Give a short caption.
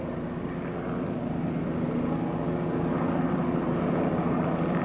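Two helicopters in flight, their rotors and engines making a steady drone that slowly grows louder.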